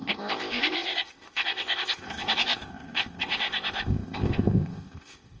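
A pack of African wild dogs giving high, warbling twittering calls in several short bursts, with a lower, rougher call about four seconds in.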